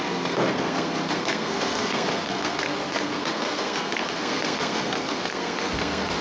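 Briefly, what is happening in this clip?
Plastic bubble wrap crinkling and crackling as it is handled and pulled open, a dense run of small sharp crackles.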